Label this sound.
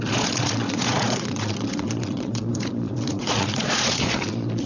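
nylon bag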